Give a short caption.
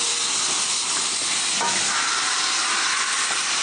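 16A class Garratt steam locomotive hissing steadily as steam jets from around its cylinders, a loud, even hiss.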